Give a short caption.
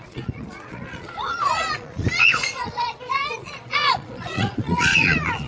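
Young children's voices: a run of short, high-pitched calls that rise and fall in pitch.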